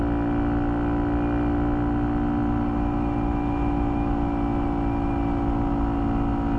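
Honda Monkey's single-cylinder engine running at a steady cruise, a constant even drone that does not rise or fall.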